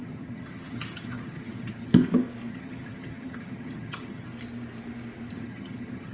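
Wet squishing and faint squelching clicks of ear-cleaning solution being massaged into the base of a Jack Russell terrier's ear canal. There are two low thumps about one and a half seconds in, and a steady low hum underneath.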